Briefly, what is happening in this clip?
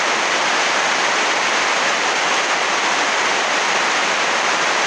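Heavy rain falling on an 80-micron UV greenhouse plastic sheet: a steady, dense hiss with no single drops standing out.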